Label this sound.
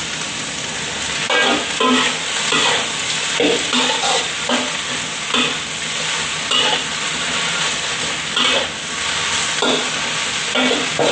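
wok stir-fry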